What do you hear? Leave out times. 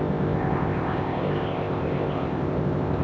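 1954 de Havilland Canada DHC-2 Beaver floatplane's Pratt & Whitney R-985 radial engine and propeller at full takeoff power as it runs across the water on its floats and lifts off.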